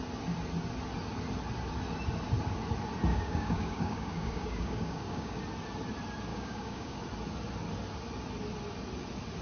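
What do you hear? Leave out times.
Inside a 2023 Siemens LRV4 light-rail car on the move: a steady rumble of wheels on rail, with the hum of the car's air conditioning and equipment.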